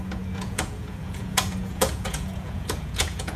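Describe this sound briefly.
Irregular sharp plastic clicks and taps from hands working in the open scanner housing of an HP Color LaserJet Pro MFP M277fw, handling its flat ribbon cable, over a steady low hum.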